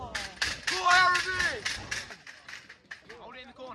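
Football spectators at the pitch-side railing shouting encouragement over a quick run of sharp claps, several a second, for about two seconds; the shouting is loudest about a second in, then dies down to scattered voices.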